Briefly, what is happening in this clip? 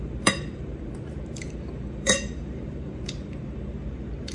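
Spoon and fork clinking against a plate during a meal.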